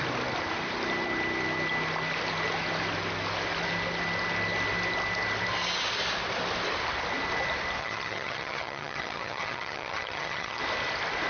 Lindenpl., Bad Berka, Deutschland - River through the city in Spring
A binaural recording.
Headphones recommended for best listening experience.
Anthropophonic phenomena can be observed layered within the space as the river keeps flowing. A few bird life can also be monitored.
Recording technology: Soundman OKM, Zoom F4.
Thüringen, Deutschland